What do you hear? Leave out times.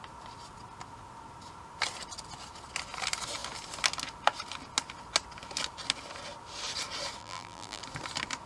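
Origami paper being folded and creased by hand.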